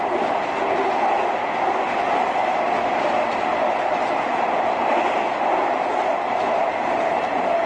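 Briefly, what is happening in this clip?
JR 201 series electric commuter train running along the line, heard from inside the driver's cab: a steady rolling rumble of wheels on rail, with a few faint clicks.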